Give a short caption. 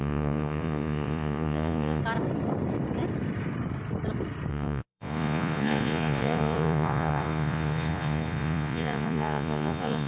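Steady road and wind noise from riding a motorbike or scooter on a highway, with the engine running underneath.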